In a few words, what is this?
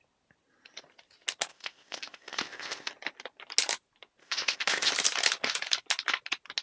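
plastic bag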